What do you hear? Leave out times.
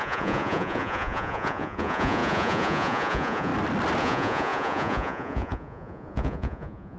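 Bell AH-1Z Viper attack helicopters flying, with their rotor and turbine noise under bursts of their weapons fire.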